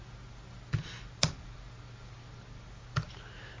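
Computer keyboard keystrokes: three separate clicks, about a second in, again half a second later and once more near three seconds, over a faint steady low hum.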